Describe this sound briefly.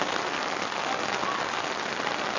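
Steady rain falling on a surface close to the microphone: an even hiss made of many small, sharp drop hits.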